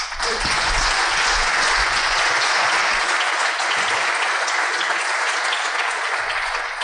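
Conference audience applauding: dense clapping that starts suddenly and slowly dies down toward the end.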